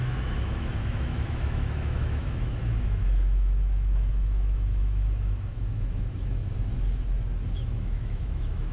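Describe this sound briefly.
Steady low rumble of a motor vehicle's engine and road noise.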